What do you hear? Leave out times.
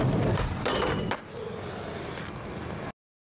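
Skateboard wheels rolling on concrete, with the sharp clacks of tail pops, landings and board impacts on ledges and rails, in a string of short clips split by brief silences. In one clip the skater slams and the board clatters away.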